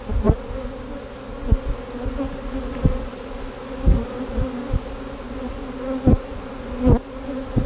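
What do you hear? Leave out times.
A swarm of honey bees buzzing close up as a steady hum.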